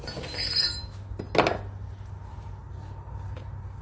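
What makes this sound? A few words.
footsteps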